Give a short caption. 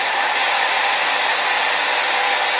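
A sharp click.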